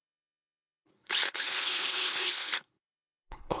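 A power drill's motor whining at full speed for about a second and a half, with a brief stutter just after it starts, then cutting off.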